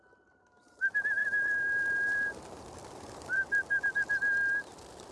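Whistling in two long, steady high notes: the first wavers briefly at its start, and the second comes out of a run of short chirps. Under it, about half a second in, a mass of racing pigeons' wingbeats rushes up as the flock bursts out of the transport crates on release.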